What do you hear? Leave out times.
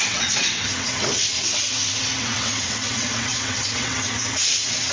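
Small-workshop metalworking for paint-brush ferrules: an electric motor runs with a steady hum and hiss, under irregular clinks and clacks of sheet-metal ferrules being pressed, rolled and handled.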